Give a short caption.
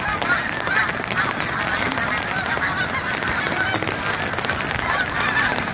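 A large flock of geese flying overhead, many birds honking at once in a dense, continuous chorus.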